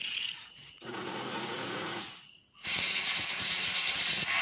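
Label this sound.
rotary tool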